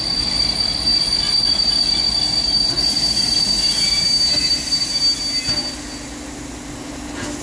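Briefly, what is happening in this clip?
Steam-hauled passenger train, Pt47 2-8-2 locomotive leading, arriving and braking to a stop.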